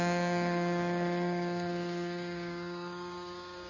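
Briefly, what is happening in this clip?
Two-stroke NGH GT9 Pro 9cc gasoline engine on a radio-control trainer plane, swinging an APC 12.25x3.75 propeller.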